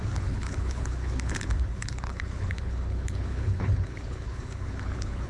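Wind buffeting the microphone on the deck of a fishing boat at sea, over a steady low rumble from the boat, with scattered small clicks and taps.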